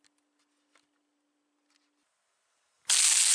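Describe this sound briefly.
Puffed rice cakes crunching and crackling as a car tyre rolls over and crushes them.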